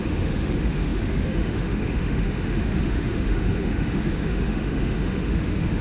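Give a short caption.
Airliner cabin noise during the landing approach: the steady low rumble of the jet engines and airflow past the fuselage, unchanging in level.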